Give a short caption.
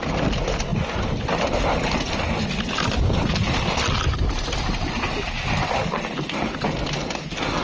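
Mountain bike descending a dirt forest trail at speed: tyres rolling and crunching over dirt and leaf litter, the bike rattling and knocking over roots and bumps, with wind on the microphone.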